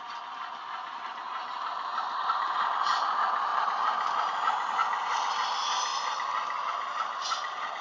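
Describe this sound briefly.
Class 47 diesel engine sound from the factory-fitted sound decoder of a Bachmann OO-gauge Class 47 model, played through its small on-board speaker.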